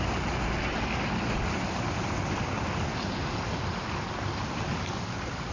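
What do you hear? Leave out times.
Steady rush of water pouring over a small spillway in a landscaped drainage channel.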